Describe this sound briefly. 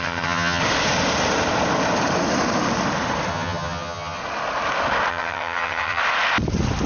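Surf breaking on a shingle beach of rounded pebbles, swelling and easing as each wave comes in and washes back over the stones.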